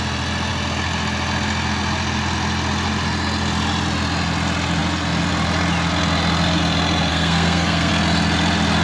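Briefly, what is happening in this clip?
Sonalika DI-50 RX tractor's diesel engine running steadily under load as it pulls a working rotavator through dry paddy stubble.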